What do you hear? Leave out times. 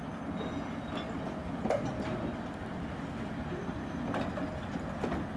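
Diesel locomotives, including a TEM2 shunter, running with a steady low engine rumble, with irregular clicks and knocks from the wheels and couplings and a few sharper knocks along the way.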